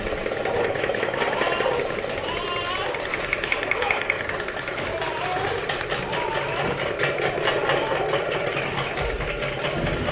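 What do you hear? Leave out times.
Kerosene-fired hot-air engine fans running on the heat of their flames, giving a fast, even mechanical clatter under the whir of the spinning blades.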